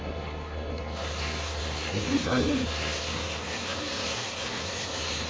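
Hydraulic gear pump housing being lapped by hand on an abrasive sheet. A steady scratchy rubbing starts about half a second in and carries on in repeated strokes as the mating face is ground flat. Near the middle there is a brief wordless sound from a man's voice.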